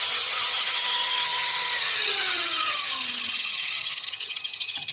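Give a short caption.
Orion HG-954 angle grinder with a disc fitted, run free with no load for a speed test: a few faint handling clicks.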